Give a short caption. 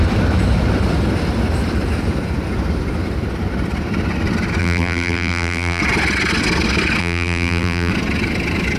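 060-DA (LDE2100) diesel-electric locomotive passing with its passenger coaches.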